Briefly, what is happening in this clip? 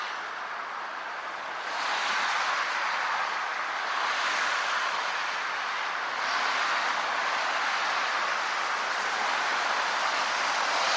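Road traffic on a multi-lane road: tyre and engine noise of passing cars and trucks, swelling and fading as vehicles go by.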